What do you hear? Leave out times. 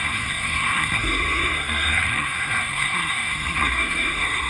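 A road vehicle driving along with a steady rush of engine and wind noise on a mounted action camera.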